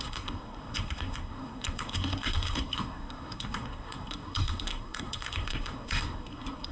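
Typing on a computer keyboard: irregular runs of keystrokes as code is entered, with one louder click about five and a half seconds in.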